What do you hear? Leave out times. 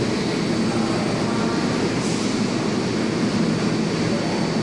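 A New York City subway train rumbles steadily as it comes up the tunnel and pulls into the station.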